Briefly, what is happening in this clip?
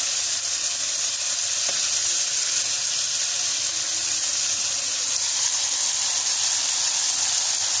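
Sliced bitter gourd frying in hot oil in a non-stick kadai: a steady sizzle as the vegetable's water cooks off in the oil.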